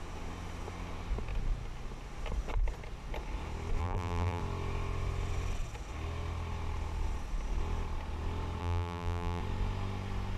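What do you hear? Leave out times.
Motorbike engine running steadily as it rides a rough dirt track, with a low rumble underneath.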